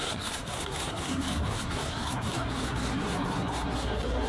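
A hand brush sweeping back and forth over an oak door's lacquered surface in quick repeated rubbing strokes, clearing off the dust left from denibbing with fine steel wool.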